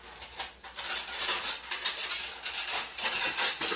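Kitchen utensils clattering and scraping against a metal cooking pot and dishes: a quick, irregular run of knocks and scrapes that thickens about a second in.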